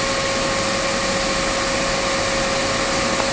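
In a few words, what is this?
diesel locomotive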